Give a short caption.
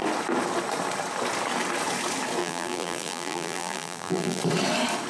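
Carbonara sauce of bacon and cream simmering and bubbling in a metal frying pan, a steady hiss.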